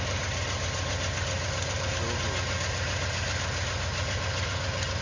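Amtrak GE Genesis P42DC diesel locomotives idling at a standstill, their 16-cylinder diesel engines running steadily and loudly.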